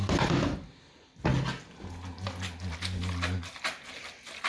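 Silicone spatula stirring and scraping sticky spaghetti around a coated frying pan, with the pan knocking on the hob: a loud burst of scraping and clatter at the start, another knock about one and a half seconds in, then lighter clicks as the pasta is worked and tossed.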